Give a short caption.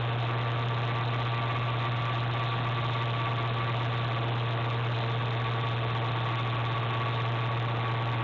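Motor scooter engine running at a steady cruising speed, heard on board while riding: a constant low drone with a thin steady whine above it and a haze of road noise.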